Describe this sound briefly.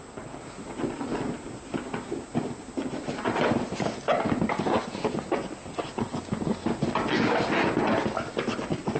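Two Staffordshire bull terriers play-fighting over a plush toy: scuffling, paws and bodies knocking on the floor, and dog play noises.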